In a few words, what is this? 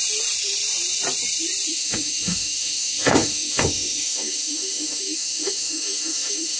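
bamboo poles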